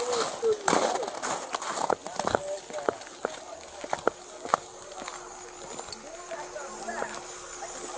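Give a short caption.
Footsteps crunching through snow, with rustling of the body-worn camera against clothing and indistinct voices.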